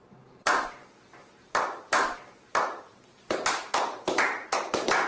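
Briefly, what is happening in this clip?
A slow clap by a small group of people.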